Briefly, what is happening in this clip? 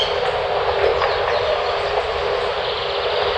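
Steady outdoor background noise, an even hiss-like wash.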